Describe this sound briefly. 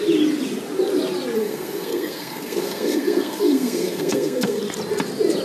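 Domestic pigeons cooing faintly and repeatedly.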